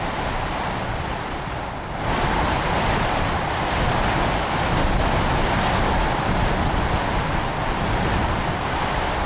Vebron, France - Gargo mount
Climbing the Gargo mount. This is the most powerful wind I ever knew, with 130 km/h wind and 180 km/h bursts. I had to creep as it was strictly impossible to walk. It was, for sure, a beautiful place !